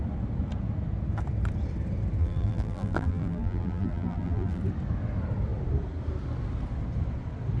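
Steady low vehicle rumble with a few faint clicks.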